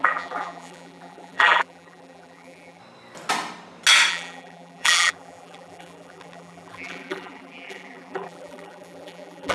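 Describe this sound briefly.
Plates and cutlery being set down on a table: a string of separate sharp clinks and clatters.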